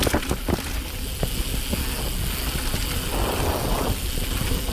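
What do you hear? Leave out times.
Mountain bike riding fast along a dirt forest trail: a steady low rumble of tyres and wind.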